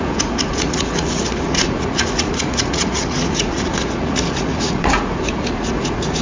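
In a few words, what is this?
ink blending tool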